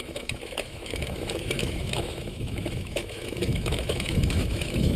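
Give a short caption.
Mountain bike ridden fast down a dirt singletrack, heard from a chest-mounted camera: wind rumbles on the microphone over the noise of the tyres on dirt, with scattered sharp clicks and rattles from the bike.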